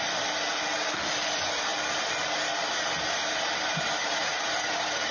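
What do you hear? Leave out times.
Handheld electric craft dryer blowing steadily, with a few light knocks.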